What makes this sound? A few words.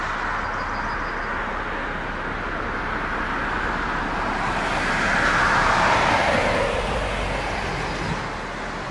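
road vehicle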